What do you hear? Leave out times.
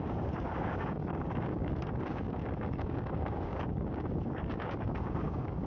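Strong wind buffeting the camera microphone: a loud, steady low rumble.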